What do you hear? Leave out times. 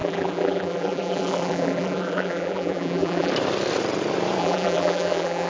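Small motorcycle engines running as a group of bikes rides past one after another, over steady wind and road noise.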